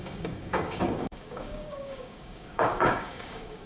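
Two sharp knocks close together about three seconds in, from a plate being set down on a wooden dining table, after a faint short squeak.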